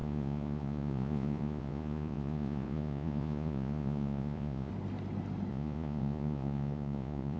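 Boat engine running steadily under way, heard from inside the wheelhouse as a constant low drone over a wash of water and hull noise.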